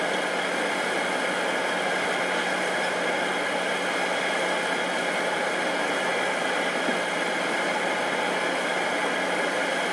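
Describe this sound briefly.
Air Tractor crop-duster's Pratt & Whitney PT6A turboprop idling on the ground with the propeller turning slowly: a steady whine over a broad hiss.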